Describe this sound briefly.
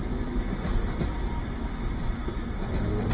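Container wagons of a freight train rolling past: a steady low rumble with scattered clicks of wheels over the rails.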